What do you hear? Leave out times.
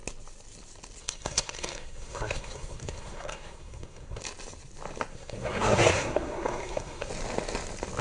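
Reformed gym chalk being squeezed and crumbled by hand, giving irregular dry crunching and crackling as the pieces break up and powder falls back onto the pile.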